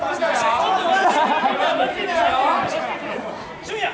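Several people's voices chattering and calling out over one another, with a short sharp knock near the end.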